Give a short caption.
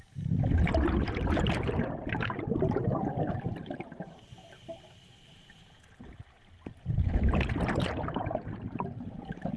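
Scuba diver breathing on a regulator underwater.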